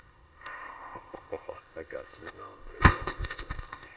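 Footsteps and shuffling through debris of old boards and litter: a quick run of knocks and crunches, building to a loud cluster of cracking wooden clatters about three seconds in.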